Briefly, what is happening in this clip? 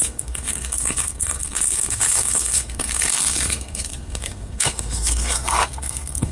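Cellophane shrink wrap crinkling and tearing in irregular bursts as it is pulled off a boxed deck of playing cards.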